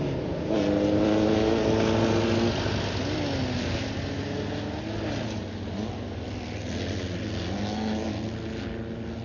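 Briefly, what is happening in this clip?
VW-engined tubular off-road race buggy running hard.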